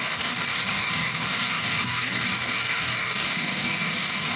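Milling machine running steadily, its spindle turning a number 1 countersink that spots a hole in the billet ready for the drill.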